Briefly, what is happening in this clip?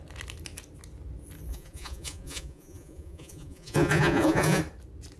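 Small plastic blind-bag wrapper crinkling as it is handled and cut with scissors.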